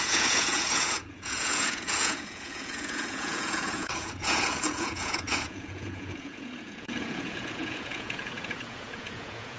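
Turning tool cutting a spinning blank of colored pencils glued with epoxy on a wood lathe: a harsh scraping in several bursts, broken as the tool lifts off now and then. After about six seconds the cutting stops and only a quieter steady running noise remains.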